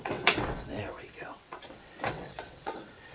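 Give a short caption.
Tubular metal side-rail frames of a bicycle cargo trailer being handled and slotted into the trailer's metal bed: scattered clanks and knocks of metal on metal, a few of them sharp, with quieter handling between.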